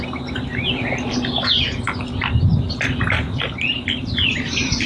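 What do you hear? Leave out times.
Many wild birds calling at once.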